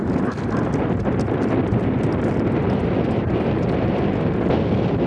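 Wind buffeting the camera microphone as a steady, loud rumbling hiss, with a few faint clicks.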